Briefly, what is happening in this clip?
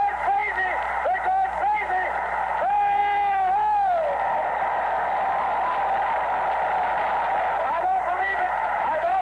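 Old 1951 radio broadcast of a baseball play-by-play: the announcer shouting excitedly and without pause over crowd noise. The recording is thin and tinny.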